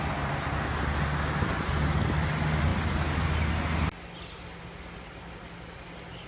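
Loud, steady outdoor rumble with a low hum, cutting off suddenly about three and a half seconds in to a quiet outdoor background with faint bird chirps.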